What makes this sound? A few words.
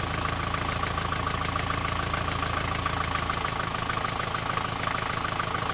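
bus engine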